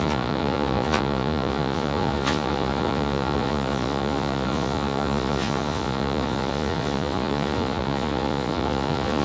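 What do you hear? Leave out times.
Cab noise of a VL80 electric freight locomotive under way: a steady rumble from the running gear and traction equipment.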